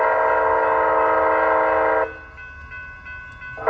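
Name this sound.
train horn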